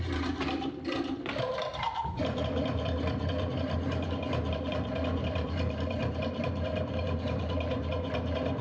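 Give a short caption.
A steady, loud low drone with held higher tones over it.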